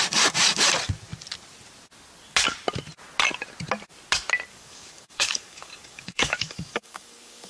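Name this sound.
hand saw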